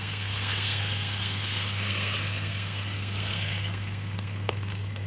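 Hot frying pan sizzling as the red wine used to deglaze it is poured out over lamb shanks in a casserole dish. The sizzle swells about half a second in and fades near the end.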